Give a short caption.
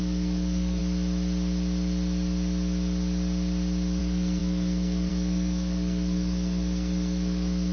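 Steady electrical mains hum with a buzz of overtones and a faint hiss, unchanging throughout, with no other sound.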